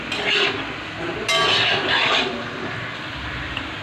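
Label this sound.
spatula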